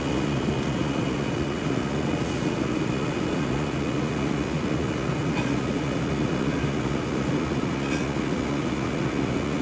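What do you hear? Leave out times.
HDPE blown film extrusion line running steadily during start-up: a continuous machine noise with a few steady tones, broken by a few light clicks.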